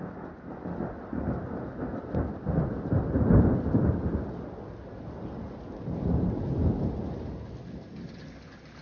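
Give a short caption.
Steady heavy rain with repeated rolls of thunder that swell and fade.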